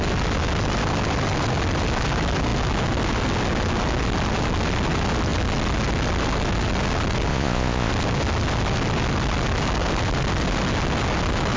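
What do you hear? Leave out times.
Legal Eagle ultralight's engine running steadily with its propeller turning, picked up very loud from a camera mounted just beneath the engine.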